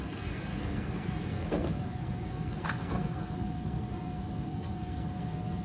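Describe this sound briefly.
Passenger doors of a Kawasaki C151 metro train sliding shut.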